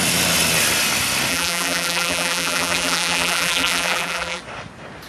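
A jumbo ground bloom flower firework spinning and spraying sparks, with a steady hiss that dies away about four seconds in as it burns out.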